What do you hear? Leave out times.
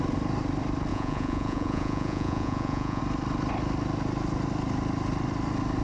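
Dirt bike engine heard on board, running at a steady, even speed along a gravel road.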